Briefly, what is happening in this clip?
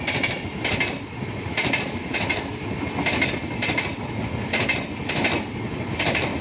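Passing Indian Railways LHB passenger coaches at speed: a steady rush of wheels on rail with a regular clickety-clack as wheelsets strike the rail joints, the strikes coming close together in pairs and groups.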